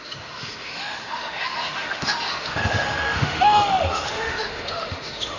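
Basketball game arena sound: a ball bouncing on the court among crowd voices, fairly quiet, starting after a brief moment of silence.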